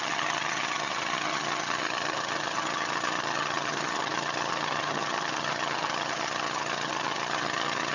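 Small engine of a crop-spraying rig, an Agria 1900 two-wheel tractor with a Honda motor pump, running steadily at constant speed to pressurise the spray hose.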